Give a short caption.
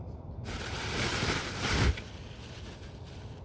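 Handling noises: rustling with a few sharp knocks and clicks.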